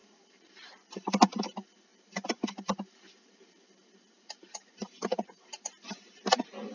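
Typing on a computer keyboard: four short bursts of quick key clicks with pauses between them.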